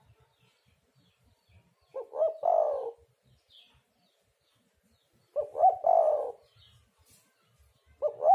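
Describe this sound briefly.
Spotted dove cooing.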